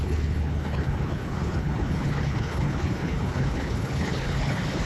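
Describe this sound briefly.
Steady low machine-shop rumble.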